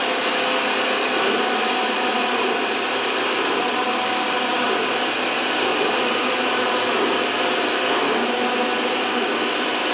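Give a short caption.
Hyupshin Drill Master CNC gantry drilling machine running, its spindle drilling with coolant spraying under the head: a steady mechanical whir with hiss.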